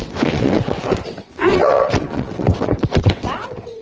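A dog barking once about two seconds in, amid short knocks and rustles; faint rising whine-like sounds follow near the end.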